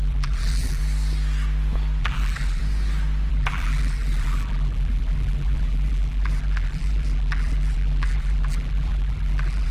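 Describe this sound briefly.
Chalk on a chalkboard.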